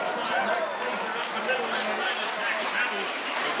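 A man's voice, the race announcer calling the heat over the public-address system, with two short rising whistles about half a second and two seconds in.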